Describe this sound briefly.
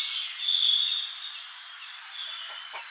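Hens clucking on and off.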